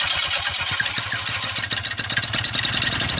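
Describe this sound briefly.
Paramotor engine running steadily just after being started, with its propeller turning; a fast, even stream of firing pulses.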